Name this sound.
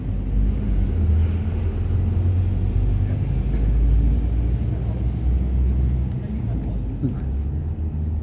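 vehicle engine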